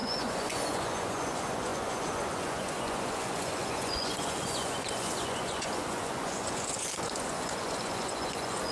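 Steady outdoor background noise with a few thin, high bird calls, and scattered sharp clicks, a quick cluster of them about six and a half seconds in.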